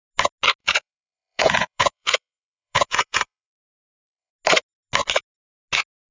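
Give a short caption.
Typing on a computer keyboard.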